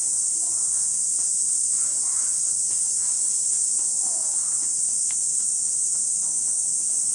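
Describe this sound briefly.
Steady, high-pitched drone of cicadas in full summer chorus, unchanging throughout, with faint voices of people in the background.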